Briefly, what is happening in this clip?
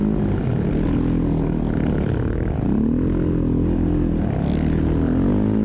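Snow bike engine revving up and down continuously as it rides through deep powder, its pitch rising and falling with the throttle.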